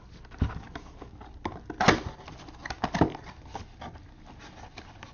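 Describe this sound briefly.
Cardboard trading-card box being handled and opened by gloved hands.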